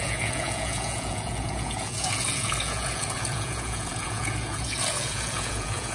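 A stream of water from a pipe pours and splashes into steel bowls, moved from one bowl to the next. A steady low hum runs underneath.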